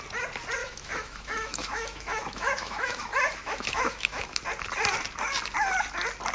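A young puppy making a quick run of short, high whimpering squeaks, about three a second.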